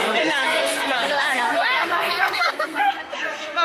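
A woman laughing close to the microphone, amid voices and chatter from people around her.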